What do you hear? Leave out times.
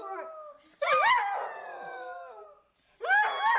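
Large grey dog howling in a run of long howls. One fades out early on.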